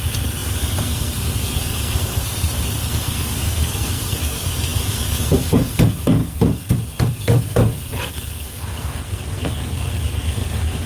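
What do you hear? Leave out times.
Hose water spraying onto a gutted black sea bream as gloved hands rub it clean.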